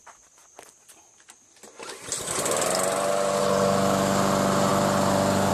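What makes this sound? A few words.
lawn mower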